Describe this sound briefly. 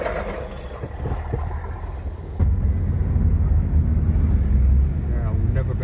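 Car driving, heard from inside the cabin.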